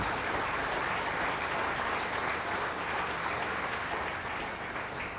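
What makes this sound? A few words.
audience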